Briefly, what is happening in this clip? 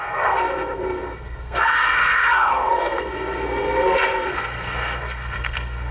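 Werewolf howls in a film soundtrack.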